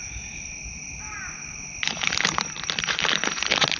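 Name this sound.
plastic wrapper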